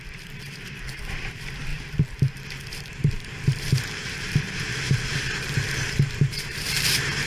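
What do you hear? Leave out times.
Skis hissing as they slide over snow, with wind buffeting the action camera and irregular low knocks as the skis ride over bumps.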